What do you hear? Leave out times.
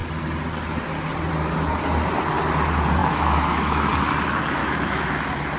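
A passing vehicle.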